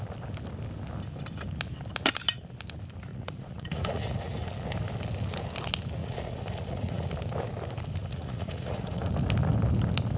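Campfire crackling and popping over a low rumble of wind on the microphone, with a quick cluster of louder pops about two seconds in.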